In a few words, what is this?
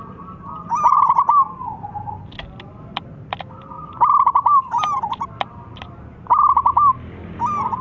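zebra dove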